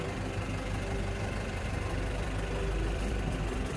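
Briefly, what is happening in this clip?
Safari vehicle engine idling steadily.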